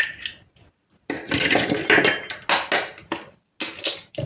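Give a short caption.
Kitchen utensils and dishes being handled: irregular clinks, knocks and short scrapes, coming in bursts with brief silent gaps between them.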